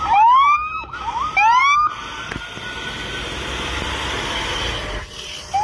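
Fire engine's siren giving short rising whoops, two loud ones in the first two seconds, then the truck running as it drives close past, and another whoop near the end.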